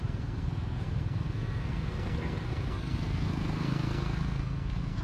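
Motorbike engines and street traffic running steadily, growing louder about halfway through as a motorbike comes past close by.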